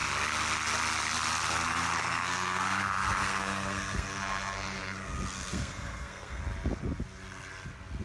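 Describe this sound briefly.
Paramotor engine and propeller running at full power on takeoff.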